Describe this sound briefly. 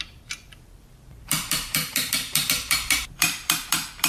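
Small metal parts of an antique cheese wire slicer's gear housing being assembled by hand: a screwdriver turning small screws, two runs of rapid, even clicking, and a stretch of scraping and rubbing of metal on metal.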